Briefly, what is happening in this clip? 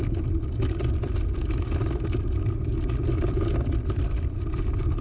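Steady wind rush and rumble on the camera microphone of a moving bicycle.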